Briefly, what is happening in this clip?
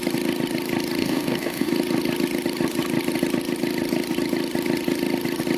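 Maytag Model 72 two-cylinder two-stroke engine running steadily at an even idle.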